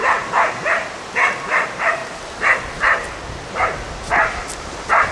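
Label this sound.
dog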